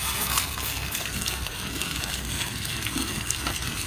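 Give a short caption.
Water spraying and splashing from the top of a borehole casing onto the ground, a steady gushing that shows the solar-powered submersible pump down the well is running and delivering.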